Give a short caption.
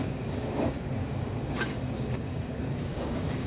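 Commercial kitchen noise: a steady low rumble of burners or extraction.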